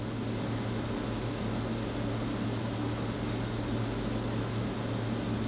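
Steady background hum and hiss in a small room, with a constant low droning tone and no other events.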